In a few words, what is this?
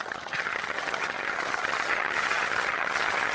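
crowd applause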